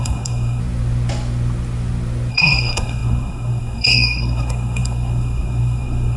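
Two sharp snaps about a second and a half apart, each with a short high ring: a PCB spot welder firing through thick copper needles to weld nickel strip onto 18650 cells. Lighter ticks of the needles being set on the strip come between them.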